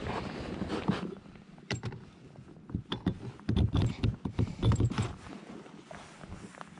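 Handling noise from a Water Master Kodiak inflatable raft gripped by its metal frame: rustling at first, then a cluster of thumps and knocks in the middle, with a few metallic clicks.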